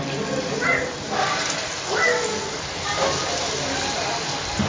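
Boondi batter (gram-flour drops) falling through a perforated ladle into hot oil and sizzling steadily as the many small drops fry, with a fine, rain-like crackle.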